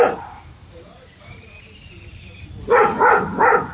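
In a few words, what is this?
dog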